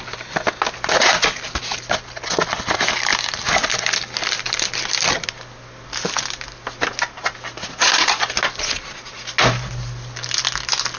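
Trading-card blaster box being torn open: plastic wrap and packaging crinkling and tearing, with scattered crackles and a few louder rips, the loudest about a second in and near the eight-second mark.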